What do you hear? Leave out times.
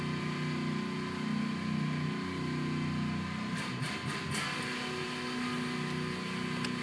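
Heavily distorted electric guitar, a Jackson JS30RR played through a Bugera 333 valve amp head, chugging out metal riffs in a steady, dense wall of sound.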